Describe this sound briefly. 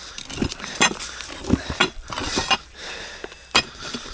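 Irregular sharp knocks and clinks of stone with scuffing and scraping, as someone clambers up over rocks.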